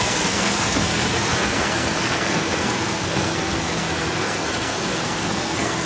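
Steady, even hiss-like background din with a faint low hum under it; no distinct events stand out.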